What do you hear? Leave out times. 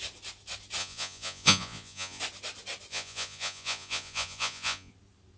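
A lemon being zested on a grater.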